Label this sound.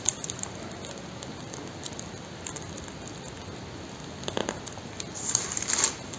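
piping bag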